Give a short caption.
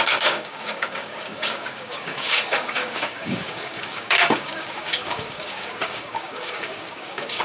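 Hands working PVC pipe and fittings, with scattered knocks and clicks.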